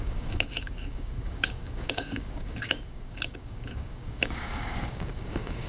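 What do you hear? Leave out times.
Irregular light clicks and scrapes of Fromm hair shears' steel blades knocking against a slotted metal bending bar as the blades are bent to adjust their bow and alignment.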